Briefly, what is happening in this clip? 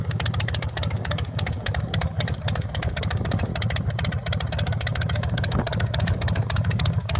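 A carbureted 117 cubic inch (1,916 cc) S&S V-twin on a 2005 Big Dog chopper idles moments after being fired up, running through a Paul Yaffe 2-into-1 SuperTrapp exhaust.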